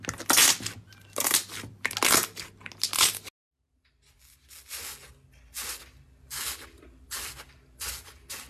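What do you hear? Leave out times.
Slime squished by hand, in three cuts.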